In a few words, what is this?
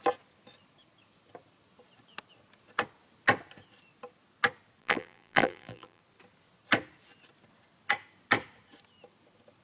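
hand tool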